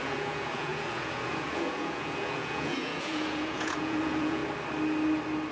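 Steady mechanical noise of construction work, a continuous hum and rush, with a steady low tone coming in about two and a half seconds in and breaking up toward the end, and a sharp click about three and a half seconds in.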